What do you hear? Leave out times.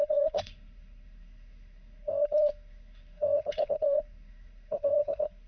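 Morse code practice audio: a single steady beep keyed into dots and dashes at 20 words per minute character speed, one character at a time with long pauses between characters (Farnsworth spacing). Computer keyboard keystrokes click in the gaps as each character is copied.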